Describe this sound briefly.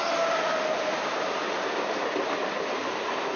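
Renfe series 253 Bombardier electric locomotive hauling a container freight train past.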